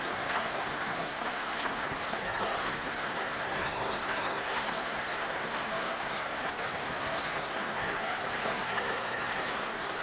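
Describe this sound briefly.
Steady rain falling.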